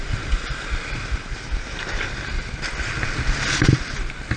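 Wind and water rushing past a sailboat's bow as it moves under way, with a single sharp thump about three and a half seconds in.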